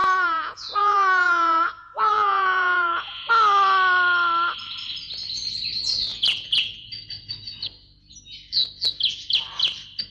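A woman's voice gives five long wailing cries, each held for about a second. From about halfway, birds chirp in quick high twitters.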